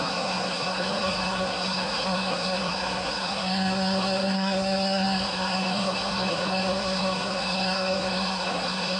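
FPV drone's electric motors and propellers running at a steady cruise: a constant whirring hum with a high whine above it, a little louder about four to five seconds in.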